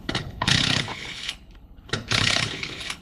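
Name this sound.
impact wrench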